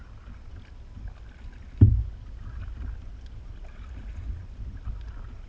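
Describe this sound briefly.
Kayak paddling.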